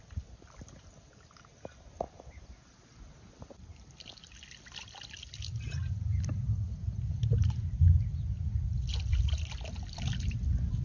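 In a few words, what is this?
water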